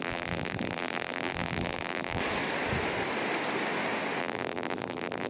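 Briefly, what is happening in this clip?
Rushing river water, a steady hiss of rapids.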